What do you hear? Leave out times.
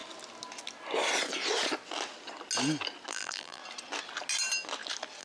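Close-up eating sounds: chewing of grilled eel and rice, with metal chopsticks clicking and scraping against a brass rice bowl held up to the mouth, in many short taps and brief clinks.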